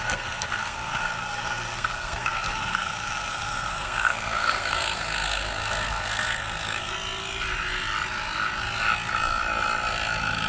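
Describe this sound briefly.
Garden-railway model locomotive running along the track, its motor and gears whirring steadily, with a few sharp clicks along the way.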